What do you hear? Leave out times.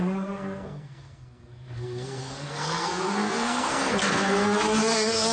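Rally car engines revving hard and changing up through the gears as the cars pass, with quick rises and falls in revs between the runs.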